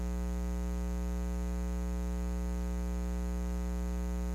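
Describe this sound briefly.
Steady electrical mains hum, low and buzzy with many overtones, over faint hiss.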